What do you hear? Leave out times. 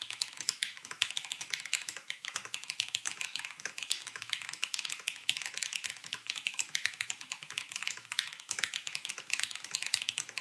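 Custom mechanical keyboard being typed on fast, about 100 words a minute.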